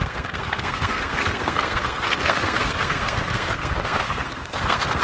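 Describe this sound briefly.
Heavy storm surf breaking and washing over a cobble beach, mixed with strong wind buffeting the microphone.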